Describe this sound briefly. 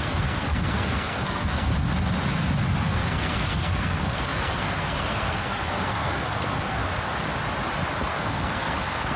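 Heavy rain pouring steadily during a supercell thunderstorm.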